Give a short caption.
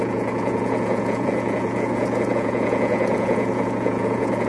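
Electric mochi-making machine running, its motor turning the blade that pounds steamed glutinous rice into a smooth ball of mochi: a steady, unchanging motor hum.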